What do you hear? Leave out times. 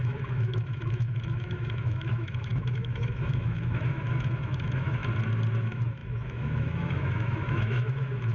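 Fiat rally car's engine heard from inside the cabin, run hard at high revs with the pitch stepping up and down through gear changes and lifts.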